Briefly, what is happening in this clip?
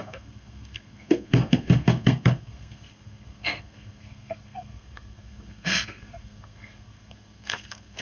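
Hard plastic knocking and clicking as a clear plastic cup-shaped package is shaken and banged to free a device stuck inside.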